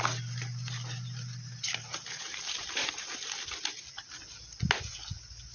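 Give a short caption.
Hands scooping potting mix of manure, charcoal and sand into a plastic plant pot and pressing it around the stems: soft crumbly rustles and scrapes.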